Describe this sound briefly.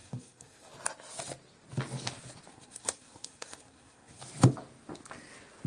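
Tape being cut and pulled off a paper-wrapped cardboard box, the wrapping paper rustling and crinkling. The sound comes as a string of irregular short scrapes, clicks and knocks.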